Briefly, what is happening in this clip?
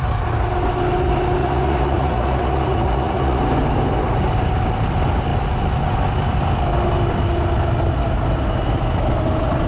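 Two-seater go-kart running at speed around the track: a steady mechanical drone over low wind rush on the microphone.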